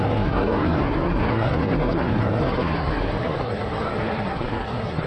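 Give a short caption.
Steady rushing hiss of airflow over a flying model aircraft's onboard camera microphone, with a faint steady tone underneath.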